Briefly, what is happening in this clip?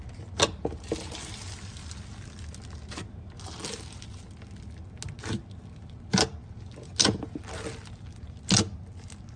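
Slime being squeezed and kneaded by hand.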